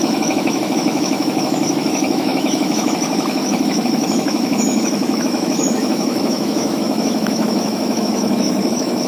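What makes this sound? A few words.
engine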